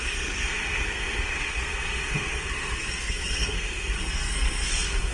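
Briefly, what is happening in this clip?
Natural-gas garbage trucks running in the street: a steady low engine rumble.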